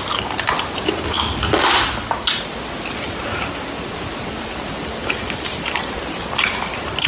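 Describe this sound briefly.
Close-miked crunching and chewing of crispy fried chicken wings, with sharp crackles of the fried skin over a steady background hiss.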